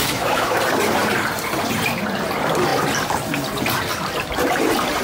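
Water lapping and trickling against a small rowing boat's hull, with scattered faint splashes and clicks.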